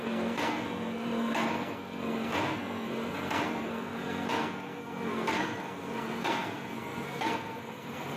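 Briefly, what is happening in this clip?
Cardboard sheet-cutting machine running.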